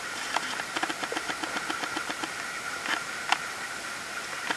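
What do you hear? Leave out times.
Cat chewing and mouthing a pink toy.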